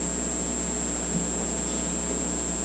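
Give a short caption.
Steady electrical hum, low and even, with a thin, constant high-pitched whine above it and no speech.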